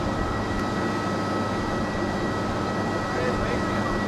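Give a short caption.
Airfield ambience: steady distant aircraft engine noise with a constant low hum and faint high whine.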